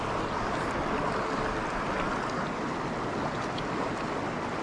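River current rushing steadily, an even wash of water noise, with a few faint ticks right at the start.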